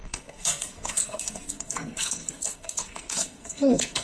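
A macaque eating with a metal spoon from a ceramic bowl: a steady scatter of small sharp clicks and taps of the spoon in the bowl, with wet mouth smacks of chewing. Near the end comes a short voiced 'mm', the loudest sound.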